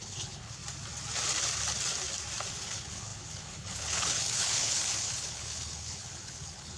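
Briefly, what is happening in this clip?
Forest ambience.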